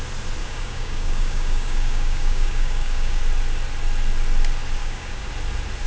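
Steady low rumble of background noise with a faint hum over it, and no speech.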